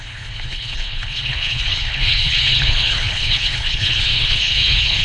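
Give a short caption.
Wind rumbling on an action camera's microphone while riding downhill, over the hiss and scrape of edges sliding on groomed snow, the hiss swelling and fading with the turns.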